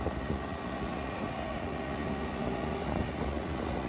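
Wind buffeting the microphone over the steady running of the small motor that pushes a home-built pontoon boat along at cruising speed.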